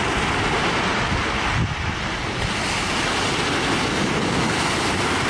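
Small waves breaking and washing up a sandy beach: a steady rush of surf, with wind rumbling on the microphone.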